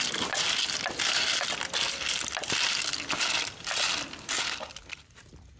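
Clam shells clattering and scraping against each other and the metal wok as they are stirred, with sharp clicks every half second or so, likely cleaver strikes on a wooden chopping board. The clatter stops about five seconds in, leaving a faint crackle.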